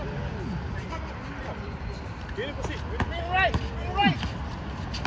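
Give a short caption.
Outdoor basketball court sound: indistinct calls and talk from players, a few sharp thuds of a basketball bouncing on the hard court, over a steady low traffic rumble.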